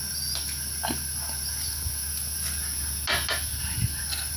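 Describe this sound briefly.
Light clicks of a metal turner against the batter bowl.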